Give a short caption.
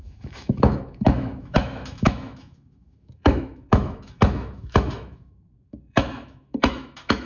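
Hammer blows on a wooden block held against a Mity Kat dozer's steel rear differential cover.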